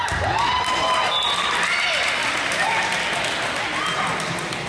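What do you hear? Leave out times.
Volleyball being played in an echoing gymnasium.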